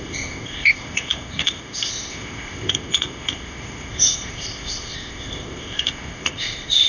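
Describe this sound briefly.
Peach-faced lovebird chick giving short, faint squeaky chirps and clicks in scattered groups of two or three.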